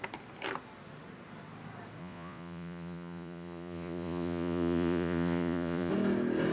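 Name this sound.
motor vehicle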